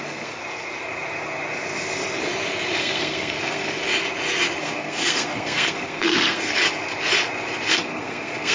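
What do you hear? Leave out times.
Firecrackers going off inside a burning jack-o'-lantern.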